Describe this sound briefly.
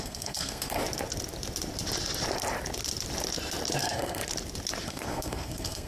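Irregular snapping, crackling and rustling of dead twigs and small branches being broken and handled while gathering firewood in the snow.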